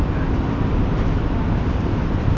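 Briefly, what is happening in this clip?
Steady low rumble of outdoor city background noise, with no distinct single event standing out.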